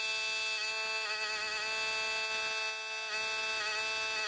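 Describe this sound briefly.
Metal lathe turning a large steel shaft, the tool cutting with a steady high hiss.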